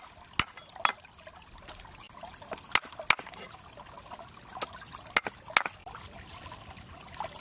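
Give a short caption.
Heavy knife chopping through catfish onto a wooden board.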